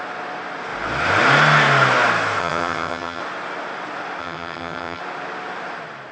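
A car engine revs up once and drops back over about two seconds, over a steady hiss that fades near the end.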